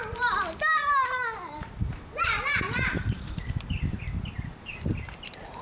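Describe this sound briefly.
A young child's high-pitched squeals and calls.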